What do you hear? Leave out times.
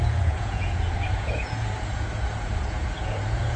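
Small songbirds chirping and singing in short, scattered calls over a steady low rumble.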